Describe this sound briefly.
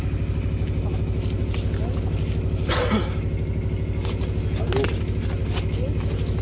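Steady low drone of an idling engine, running evenly without change, with faint voices in the background and a couple of short knocks.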